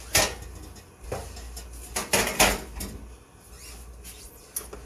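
Kitchen clatter of dishes and containers being handled: a sharp knock, another about a second later, then a short run of clinks and knocks about two and a half seconds in, after which it goes quieter.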